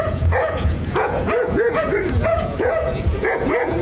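A dog barking and yipping repeatedly, about two or three short calls a second, each rising and falling in pitch.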